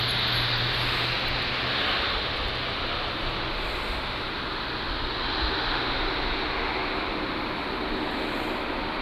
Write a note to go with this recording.
Birds singing, In the parking lot, outside the airport, The sound of aircraft landing